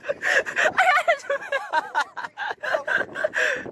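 Excited human voices, exclaiming and laughing.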